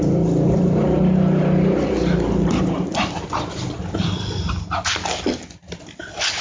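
A dog growls low and drawn-out for about three seconds, then scattered clicks and rustles follow.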